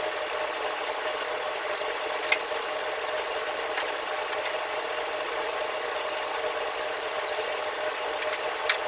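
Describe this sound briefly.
Steady machine whir with a constant hum in a commercial kitchen, with scattered sharp clicks and knocks as wok-range burner parts are scrubbed and handled.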